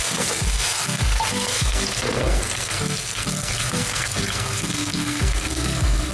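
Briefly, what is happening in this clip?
Baby spinach sizzling as it is sautéed in a hot stainless steel frying pan and turned with tongs.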